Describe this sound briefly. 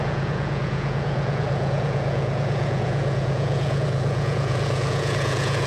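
A diesel locomotive's engine working at full power.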